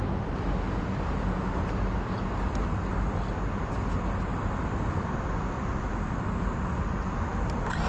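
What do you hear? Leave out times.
Steady outdoor rumble of road traffic picked up on the drone camera's microphone.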